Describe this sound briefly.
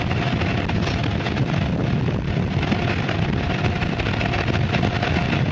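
Steady rush of wind buffeting the microphone mixed with the mountainboard's air-filled tyres rolling fast on asphalt, with scattered small clicks and rattles throughout.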